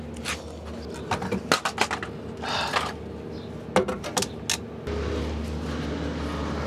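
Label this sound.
mechanic working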